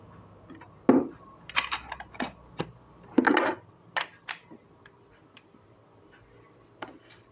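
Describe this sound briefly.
Stainless steel hand coffee grinder being handled on a counter: a run of sharp metal clicks and knocks.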